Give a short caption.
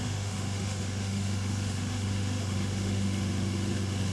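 Walk-behind gasoline lawn mower running steadily under load while mowing grass, its engine note holding an even pitch with a slight rise and fall in level.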